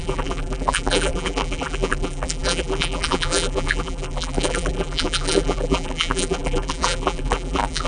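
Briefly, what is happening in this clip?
A woman eating close to a clip-on microphone: steady chewing with frequent crunches and bites, and many small sharp clicks all through.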